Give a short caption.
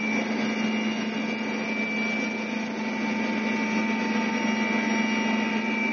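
Helicopter engine and rotor heard from inside the passenger cabin during lift-off.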